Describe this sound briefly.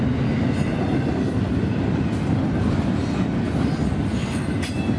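Double-stack intermodal train's well cars rolling past.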